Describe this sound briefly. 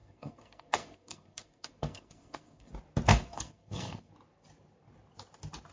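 Irregular plastic clicks and clacks from hands pressing down along a Toshiba Satellite A665 laptop's keyboard and handling its plastic case.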